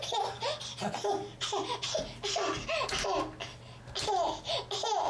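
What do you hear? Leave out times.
Baby laughing in many short, high-pitched bursts.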